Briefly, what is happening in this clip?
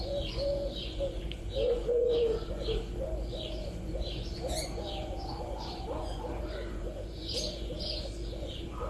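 Small birds chirping in quick, dense runs, with repeated low cooing underneath.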